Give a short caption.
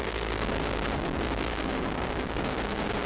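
Legends race car's Yamaha motorcycle-based four-cylinder engine running hard at racing speed, heard from inside the cockpit.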